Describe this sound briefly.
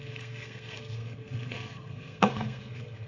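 Soup being ladled into a bowl.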